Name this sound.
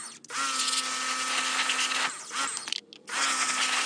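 pressure washer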